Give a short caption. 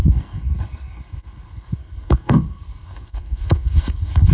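Soccer ball kicked against a 3/4-inch plywood rebounder board: sharp thuds of foot on ball and ball on plywood.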